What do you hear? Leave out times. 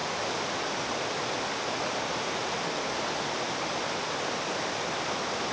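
Forest stream rushing over rocks in a small rapid, a steady, even rush of water.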